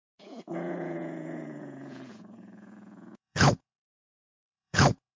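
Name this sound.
dog growl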